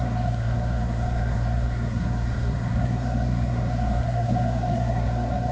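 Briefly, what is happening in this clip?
2022 Cat 301.6 mini excavator's diesel engine running at a steady speed.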